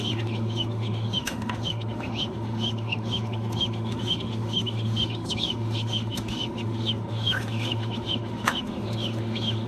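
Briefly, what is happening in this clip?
A crowd of newly hatched chicks peeping nonstop, many quick high chirps overlapping, over a steady low hum, with a few sharp clicks.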